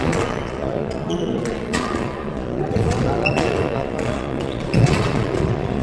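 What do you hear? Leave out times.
Badminton rackets striking a shuttlecock in sharp, irregular hits, with court shoes squeaking on a hardwood gym floor, all echoing in a large hall.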